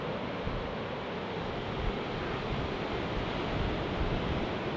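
Steady rushing noise of ocean surf and wind, even in level, with no distinct breaks or individual waves.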